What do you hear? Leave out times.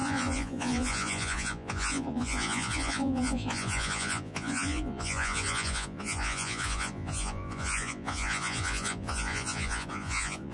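Metal spoon scraping round a ceramic bowl while stirring a thick mayonnaise sauce, a steady run of quick, rasping strokes.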